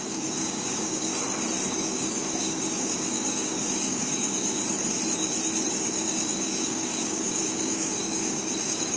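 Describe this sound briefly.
Steady, high-pitched chorus of night insects, unbroken throughout, with a fainter low hum beneath.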